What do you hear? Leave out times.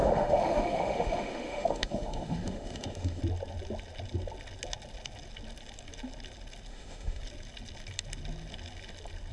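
Underwater sound of a reef dive.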